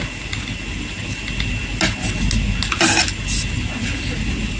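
Knitting needles clicking softly as stitches are worked, with a sharper click about two seconds in and a quick run of clicks about a second later, over a low steady room hum.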